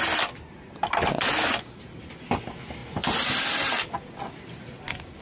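Electric screwdriver running in three short bursts, backing screws out of a TV's plastic back cover, with small clicks of handling in between. The screws are rusted.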